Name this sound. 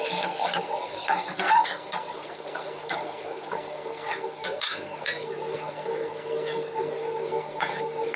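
spatula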